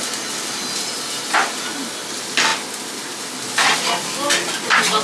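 Food sizzling as it fries, a steady hiss, with several sharp clinks of utensils through it.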